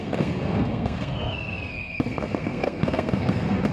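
Mascletà fireworks: a dense, continuous barrage of firecracker bangs and crackling, with a falling whistle from a whistling firework between about one and two seconds in.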